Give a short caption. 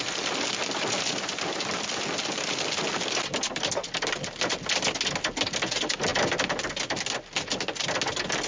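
Hail and rain pelting down in a dense, steady patter.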